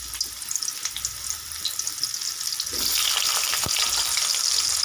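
Pieces of pointed gourd (potol) sizzling in hot oil in a kadai, with scattered crackles. The sizzle gets clearly louder about three seconds in, as more pieces go into the oil.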